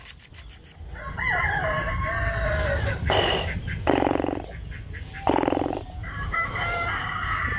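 A man imitating animal calls with his voice: a few quick clicks at the start, then drawn-out wavering calls, with three short harsh bursts in the middle.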